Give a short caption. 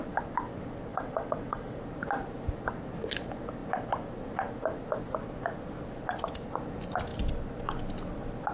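Close-miked wet mouth sounds from a man's mouth.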